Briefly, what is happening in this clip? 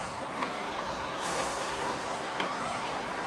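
Outdoor ambience at a railway station platform: a steady background hiss.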